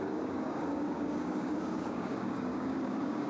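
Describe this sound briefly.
A pack of V8 stock car engines running hard around the track in a continuous, dense engine din.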